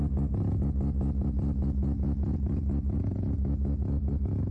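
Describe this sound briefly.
Rotary (Wankel) engine swapped into an old Toyota Corolla, running steadily at idle with a fast, even pulsing, loud and close, without revving.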